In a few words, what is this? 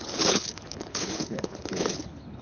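footsteps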